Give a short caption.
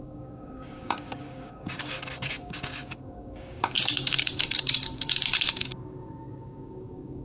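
Felt-tip marker writing on a hard surface: three runs of short scratchy strokes, with a single click between the first two.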